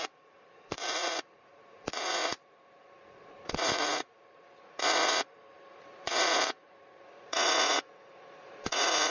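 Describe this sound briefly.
MIG welder stitch-welding a steel body panel on a Toyota MR2 Mk2 in short tack-weld bursts.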